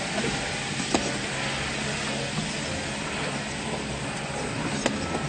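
Car engine running while driving along a rough dirt track, heard from inside the cabin, with a couple of sharp knocks from bumps.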